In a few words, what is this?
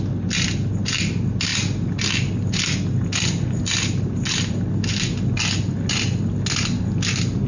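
pepper mill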